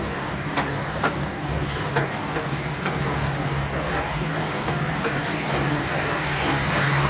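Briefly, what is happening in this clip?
Steady low hum of a tour boat's motor, with scattered sharp clicks and ticks over it.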